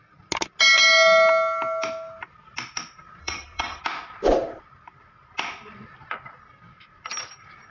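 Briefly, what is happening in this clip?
Hammer blows and lighter taps on a steel pipe used as a drift, driving a ball bearing into a KLX150 suspension linkage. The strikes come irregularly, with three heavy blows.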